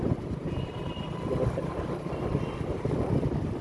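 Motorbike running at road speed in city traffic: a steady engine and road rumble.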